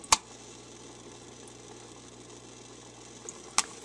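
Aquarium filter running with a steady low hum and whirr from its spinning impeller, a noise that shouldn't be there, which the owner blames on something wrong with the impeller. Sharp knocks of the filter's plastic being touched just after the start and near the end, the loudest about a third of a second in.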